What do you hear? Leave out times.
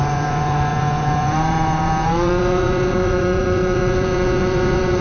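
72cc Polini-kitted two-stroke Honda scooter engine through a prototype S23 exhaust pipe, running hard under way.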